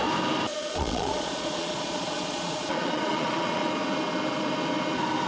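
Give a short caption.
TOS BUAJ 28 cylindrical grinder running, a steady machine hum with a whine.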